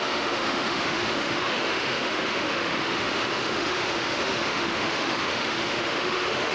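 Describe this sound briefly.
Cars and motorcycles circling the vertical wooden wall of a well-of-death show: engines running and wheels on the planks making one steady, loud, unbroken din.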